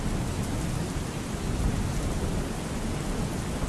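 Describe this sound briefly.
Steady rain with thunder.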